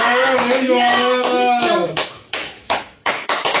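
A person's long held cry for about the first two seconds, then hands clapping, several claps at an uneven pace of about three to four a second.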